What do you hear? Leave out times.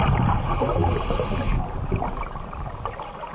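Scuba regulator breathing heard underwater.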